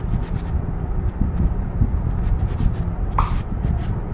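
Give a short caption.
Colored pencil scratching on paper in quick, repeated coloring strokes, over a steady low background rumble.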